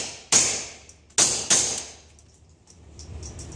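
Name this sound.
rifle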